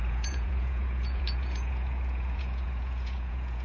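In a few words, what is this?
engine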